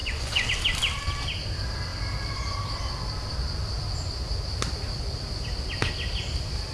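Insects droning in a steady high-pitched whine, with a short rapid run of chirps twice and two sharp clicks. A low rumble underneath grows louder near the end.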